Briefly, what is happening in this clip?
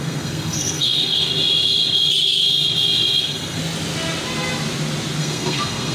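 Street traffic with vehicle horns.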